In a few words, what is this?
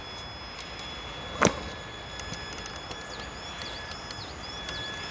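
RC truck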